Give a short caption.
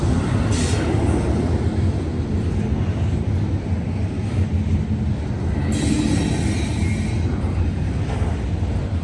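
Norfolk Southern double-stack intermodal train's container cars rolling past at close range: a loud, steady, heavy rumble of wheels on rail, with several short, sharp, high-pitched noises.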